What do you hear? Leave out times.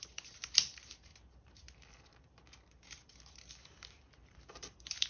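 Colored origami paper rustling and crinkling as it is folded and creased by hand, with scattered sharp crackles.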